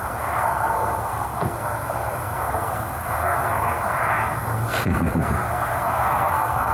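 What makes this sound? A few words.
ambience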